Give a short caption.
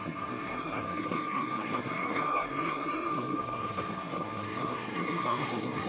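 Twin-engine Airbus A320neo-family airliner climbing out at take-off power overhead.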